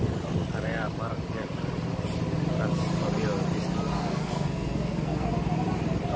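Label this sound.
bus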